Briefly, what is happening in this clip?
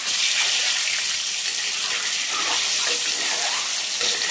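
Whole peeled boiled eggs sizzling in hot oil and turmeric in a kadai.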